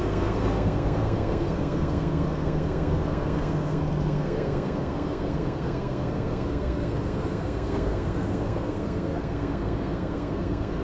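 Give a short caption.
Cabin sound inside a 2006 Orion VII diesel bus: the Cummins ISL9 straight-six and Allison B400R automatic transmission run steadily as the bus drives.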